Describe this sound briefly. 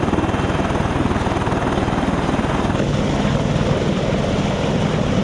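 AH-64D Apache Longbow attack helicopter running, its twin turboshaft engines and rotors making a steady, dense noise.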